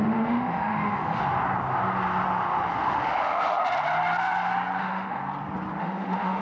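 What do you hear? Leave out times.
Drift cars practicing on a track: engines revving up and down while tyres squeal through long slides.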